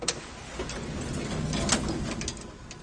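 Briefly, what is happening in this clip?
Otis elevator car travelling, its machinery heard from inside the car as a steady low hum.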